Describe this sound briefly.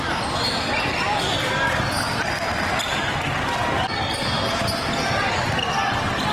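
Basketball game sound in a large gym: a ball dribbling on a hardwood court under the indistinct voices of players and spectators, with brief high squeaks now and then.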